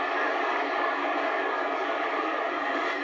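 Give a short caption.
Stadium crowd noise from a televised football game, a steady wash of cheering after a quarterback is hit on third down. It is heard thinly, with no bass, through a TV speaker.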